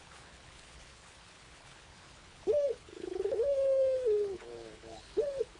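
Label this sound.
dove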